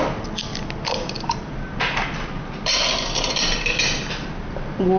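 Cutlery and dishes clinking and tapping at a meal table: a scatter of small clicks, with a denser clatter about three seconds in.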